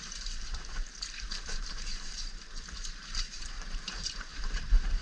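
Liquid running from a small tap and splashing over hands as they are rubbed clean under it: a steady hiss with many small splashes.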